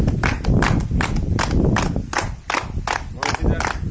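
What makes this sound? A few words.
hand clapping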